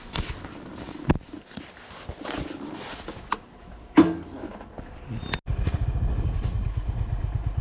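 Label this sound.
motorcycle engine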